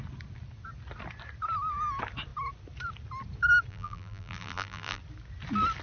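A small puppy whimpering: many short, thin, wavering high whines, one after another, the distress cries of a puppy trapped in a pit and trying to climb out. There is a sudden louder sound about three and a half seconds in and a brief rustle about four and a half seconds in.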